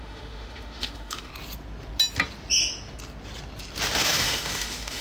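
Eating sounds: scattered light clicks and clinks of cutlery on a plate, a short high chirp about two and a half seconds in, then a rustle for about a second and a half near the end.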